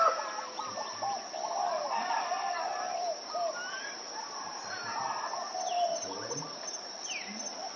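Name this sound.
rooster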